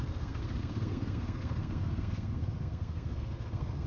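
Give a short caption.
Yamaha motorcycle's engine running at low speed and idling, a steady, fast low putter heard from the rider's seat.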